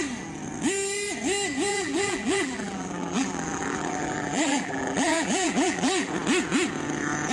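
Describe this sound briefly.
Small nitro engine of an HPI Savage X 4.6 RC monster truck, revved in quick repeated bursts. Its high, buzzing pitch shoots up and falls back many times as the truck is driven, with a few longer pulls in between.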